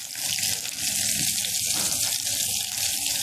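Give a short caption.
Besan-coated aloo tikkis deep-frying in hot oil in a kadhai: a steady, dense sizzle as they brown, close to done.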